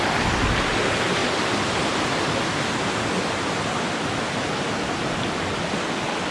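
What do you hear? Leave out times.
Steady rush of a fast-flowing creek.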